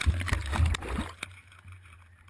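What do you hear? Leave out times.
Water rushing and gurgling over an underwater camera housing as it is churned through the sea, full of turbulent splashes.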